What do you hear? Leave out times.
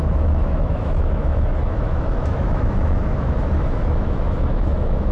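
Steady road and tyre rumble inside the cab of a fully electric refuse truck cruising at highway speed, with no diesel engine note under it.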